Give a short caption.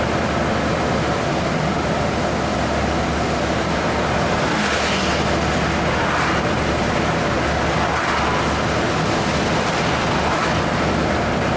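Steady engine and tyre noise inside a moving vehicle's cab.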